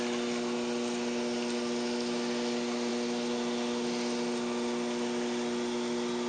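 Electric potter's wheel running, its motor giving a steady, even hum.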